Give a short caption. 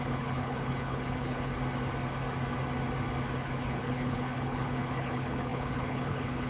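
Steady hum and hiss of a running desktop computer, its fans and power supply turning over evenly with no change.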